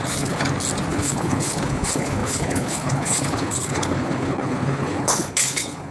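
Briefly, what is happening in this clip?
Ratchet wrench clicking in short runs as the bolts of the front axle boot guard are loosened.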